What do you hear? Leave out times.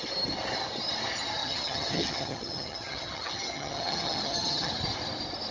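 Crawler bulldozer on the move: its steel tracks squeal steadily and high-pitched, with occasional clanks, over the rumble of the diesel engine.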